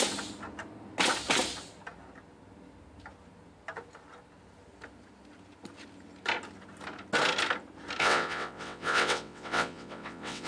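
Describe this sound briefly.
Nail gun firing nails into a wooden ledger board.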